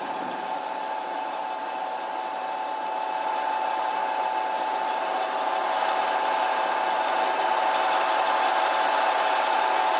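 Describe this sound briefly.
Engine lathe running steadily with a high, steady whine as a spinning wooden blank is turned with a single-point cutting tool.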